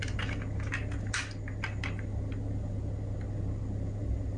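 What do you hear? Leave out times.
Small clicks and taps of diecast metal model cars being handled.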